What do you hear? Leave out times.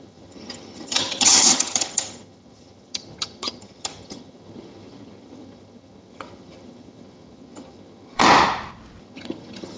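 Hands working the moving parts of a homemade busy board: pieces clicking, knocking and rattling in irregular bursts.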